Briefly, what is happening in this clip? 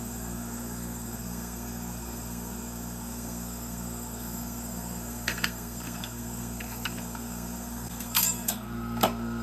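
Steady electrical hum of the rolled-ice-cream machine's refrigerated cold plate.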